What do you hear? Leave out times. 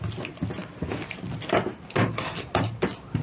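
Hands patting and rubbing an oiled ball of yeast dough in a glass bowl, spreading the cooking oil over it: irregular soft, wet pats and squelches.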